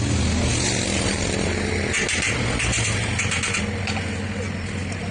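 A power tool rattling in two short bursts, the second lasting about a second, over a steady low hum.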